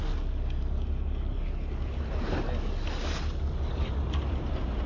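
Wind buffeting the microphone over the wash of sea water against a boat's hull, with a brief louder rush about three seconds in.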